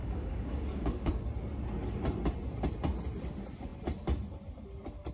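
Gakunan Railway 8000-series electric train passing over a short steel girder bridge: a heavy low rumble with its wheels clacking in quick pairs over the rail joints. The sound fades near the end as the train moves away.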